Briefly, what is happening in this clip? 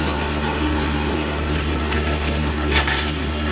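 Backhoe engine running steadily under load while the rear bucket digs into dirt, with a few short knocks and scrapes from the bucket.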